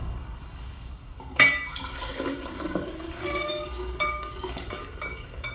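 Glass beer bottles clinking together, with a sharp ringing clink about one and a half seconds in, then beer glugging from several bottles poured at once into a giant wheat-beer glass, with a few more light glass clinks near the end.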